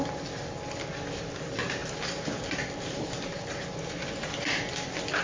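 Newborn puppies suckling at their mother: faint, irregular little clicks and smacks of nursing, with a sharper one about three-quarters of the way through.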